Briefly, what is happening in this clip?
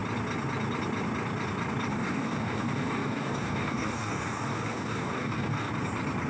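Diesel engine of heavy earthmoving machinery idling, loud and steady.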